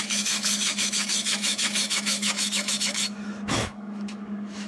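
Steel wire brush scrubbing flux slag off a fresh flux-core weld bead on rusty steel plate, in fast back-and-forth strokes that stop about three seconds in, followed by a single thump.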